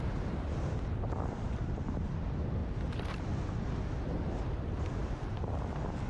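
Wind buffeting the microphone of a skier's camera during a descent through deep powder, with the skis hissing through the snow. A few short clicks sound over it.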